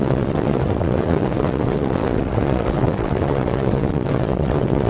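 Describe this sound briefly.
Wind blowing across the microphone: a steady low noise with no clear engine note or horn.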